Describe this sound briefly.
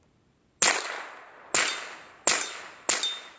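Six rifle shots at uneven spacing.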